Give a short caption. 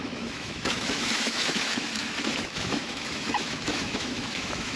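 Mountain bike rolling along a dirt trail: tyres on dirt and roots, with frequent clicks and knocks from the bike over bumps, and wind on the microphone.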